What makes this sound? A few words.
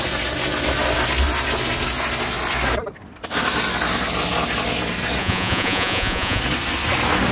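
pressure washer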